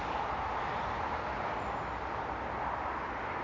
The Poplars High Street Little Moor Jesmond Dene Road Great North Road
By a hawthorn and bramble hedge
shelter from a cold southerly wind
Traffic slows and speeds
comes and goes
A lone runner
crosses the road
above
magpies follow their own map
along treetops
Footprints in the snow
tracks into the bushes
and to a hole in the fence
13 February 2021, 08:10